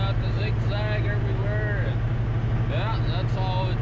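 Steady low drone of a semi truck's diesel engine, heard from inside the cab while driving at highway speed.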